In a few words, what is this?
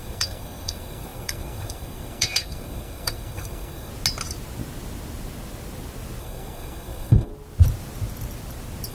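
magnet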